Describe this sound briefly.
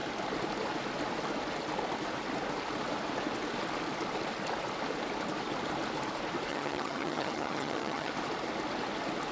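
Creek water trickling over rocks in a small cascade into a pool, a steady, unbroken babble.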